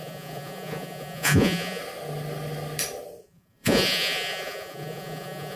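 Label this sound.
electric motor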